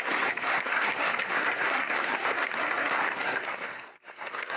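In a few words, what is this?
audience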